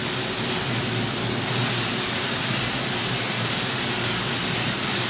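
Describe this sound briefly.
Steady rushing air of a powerful mobile workshop extraction fan running.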